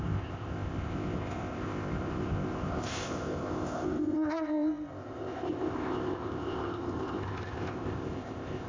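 Passenger train hauled by a diesel locomotive passing close by, its engine and wheels making a steady rumble that grows as it approaches. About halfway through it sounds one horn blast lasting about a second.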